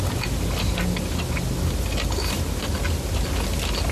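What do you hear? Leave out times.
Someone chewing a fried chicken sandwich with small, irregular mouth clicks and smacks, over a low steady rumble inside a car.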